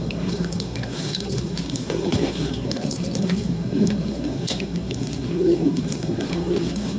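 Wet squelching and sticky clicks of hands kneading chicken pieces in a thick spice marinade in a stainless steel bowl, with one sharper click a little under five seconds in.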